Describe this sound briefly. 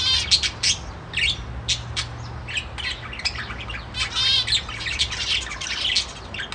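A mixed flock of budgerigars and zebra finches chirping and chattering almost continuously, with a couple of short lulls, over a low steady hum.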